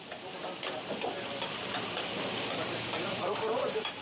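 Chicken, onions and tomatoes sizzling in oil on a large flat tawa griddle. A metal spatula scrapes and clacks against the griddle again and again as the food is stirred.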